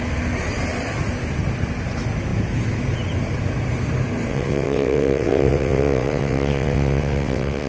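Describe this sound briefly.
Road traffic passing: a steady rumble of car engines and tyres.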